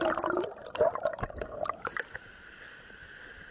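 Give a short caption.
A brown trout released into a rushing mountain stream.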